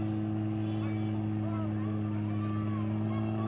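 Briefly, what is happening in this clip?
Off-road Nissan 4x4's engine held at steady high revs as it crawls up a near-vertical dirt climb.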